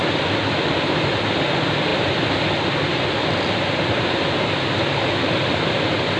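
Steady rush of a shallow rocky stream spilling over small cascades, an even unbroken water noise.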